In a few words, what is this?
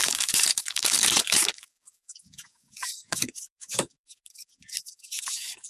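booster pack wrapper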